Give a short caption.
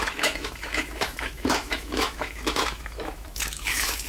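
Close-miked biting and chewing of crispy fried chicken: dense, irregular crunching and crackling of the fried batter, with wet mouth sounds between.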